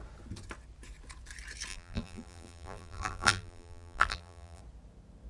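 Handling noises from soldering irons and their wires being worked by hand: light scraping and rustling with a few sharp small clicks of metal and plastic, the loudest two about three and four seconds in.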